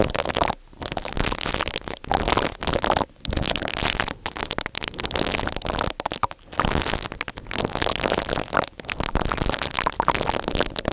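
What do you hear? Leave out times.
Silicone bristle ear-cleaning brushes rubbed and twisted against the grilles of two microphone capsules, making close, crackly scratching strokes with short pauses between them.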